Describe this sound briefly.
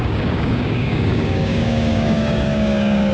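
Yamaha R1 superbike's crossplane inline-four engine at racing speed, its pitch climbing repeatedly as it pulls through the gears and dropping back on upshifts and under braking for corners, over loud wind rush.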